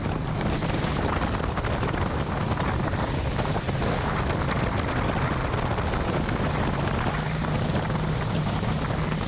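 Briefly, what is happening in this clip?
Motorboat running at speed: wind buffeting the microphone and water rushing and splashing off the hull, over the steady low drone of its engine.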